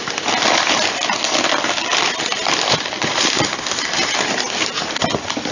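Crumpled packing paper crinkling and rustling as hands pull it open and unwrap it, a dense run of small crackles.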